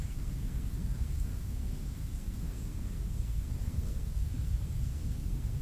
At the entrance to Grass Lake Sanctuary there is a large rock with the street address inscribed on it. These are sounds heard while sitting beside the rock. Birds, bugs and the occasional passing car.
WLD, phonography, Grass Lake Sanctuary